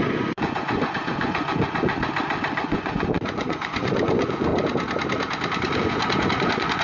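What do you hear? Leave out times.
Single-cylinder diesel engine of a Kubota ZT155 walking tractor running steadily with a fast chugging beat as it hauls a loaded rice trailer through deep mud.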